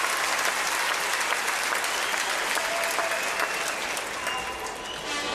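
A large stadium audience applauding steadily.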